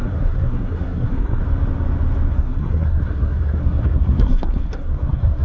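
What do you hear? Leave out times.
A car driving, heard from inside the cabin: a steady low rumble of engine and tyres on the road.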